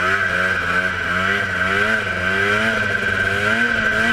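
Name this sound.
snowmobile engine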